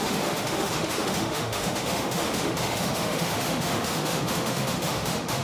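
Airsoft rifles firing continuously, a dense run of rapid clicking shots with no break.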